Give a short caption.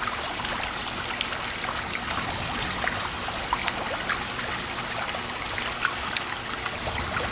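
Thunderstorm rain falling steadily.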